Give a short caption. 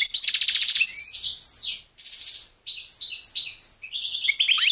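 European goldfinch singing.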